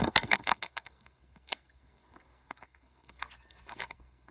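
Reeds and grass rustling and crackling as a hooked striped snakehead is hauled out of the water through the reed bed: a burst of loud rustles in the first second, then scattered crunches of footsteps and handling on a gravel bank.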